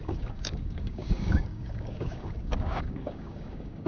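Wind buffeting the microphone and small waves lapping against a boat hull, an uneven low rumble, with a few light clicks or knocks.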